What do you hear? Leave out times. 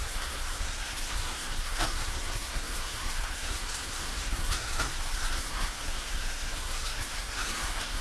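Rain falling on a tin roof: a steady hiss of rain with many separate drops striking the metal, and a low steady rumble underneath.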